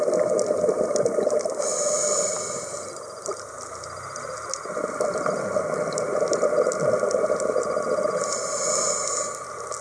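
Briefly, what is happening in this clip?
Scuba diver breathing through a regulator underwater.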